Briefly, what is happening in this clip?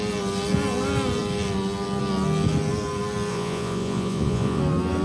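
A small engine running steadily at speed, its pitch wavering slightly now and then.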